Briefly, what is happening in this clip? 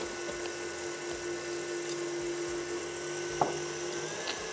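Electric stand mixer running at a steady speed with a constant motor whine, beating egg whites to a meringue.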